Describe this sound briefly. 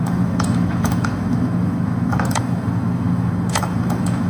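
Computer mouse clicking, about eight sharp, irregularly spaced clicks, over a steady low hum.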